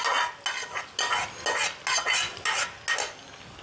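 Metal spoon scraping and knocking against the pressure cooker pot as cooked rice is scooped out into a glass bowl: a quick series of about eight scrapes and taps that stops about three seconds in.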